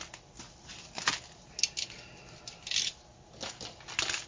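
Razor knife slicing through a brown ration pouch, with the pouch crinkling as it is handled: a run of short, faint scratchy cuts and rustles, loudest near the end.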